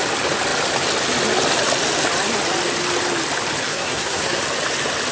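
Shallow stream rushing and splashing over rocks at a small waterfall, a steady, even rush of water.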